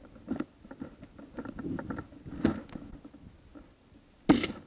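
Footsteps rustling through dry prairie grass and brush, then a single loud shotgun shot about four seconds in, fired at a prairie chicken.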